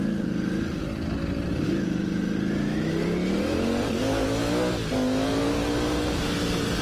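Ducati Panigale V4 S's V4 engine accelerating hard, its pitch climbing in first gear, then dropping abruptly about four and a half seconds in at the upshift to second and pulling on again.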